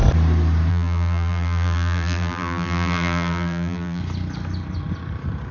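A motor vehicle passing on the road: a low engine hum sets in abruptly and fades away, with tyre noise swelling to a peak about three seconds in.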